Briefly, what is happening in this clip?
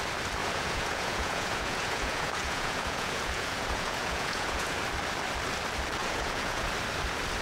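Steady tropical rain, an even hiss.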